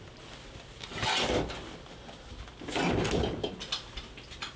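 Ceramic floor tile being broken up and scraped off by hand: strokes of a hand tool crunching and scraping tile and mortar, about one every two seconds.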